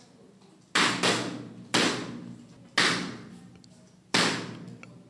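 Rubber balloons being burst one after another: five loud, sharp pops spread over about three and a half seconds, each ringing out in the room. Each pop is a contestant rejecting the woman who has just come out.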